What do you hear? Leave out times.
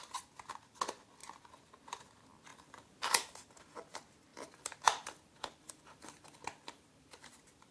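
Stiff paperboard being folded and handled: irregular crisp snaps and clicks as creases are bent and tabs pressed into place, with scraping rustles of card sliding against card between them.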